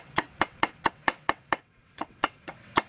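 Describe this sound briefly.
Large knife slicing galangal root on a thick wooden chopping block.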